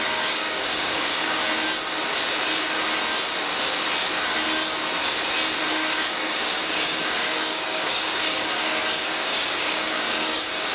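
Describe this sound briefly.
Elio Valeri 4M/65E automatic wood copy lathe running, its cutters working wooden blanks: a steady, dense rasping of wood being cut over a constant machine hum, without a break.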